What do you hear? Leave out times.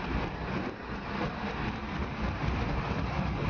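Steady rushing wind and road noise on the microphone of a camera mounted outside a moving car, driving through traffic.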